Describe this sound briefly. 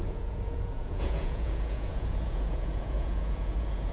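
Metro train running along the track.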